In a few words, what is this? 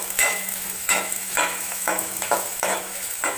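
stirring spatula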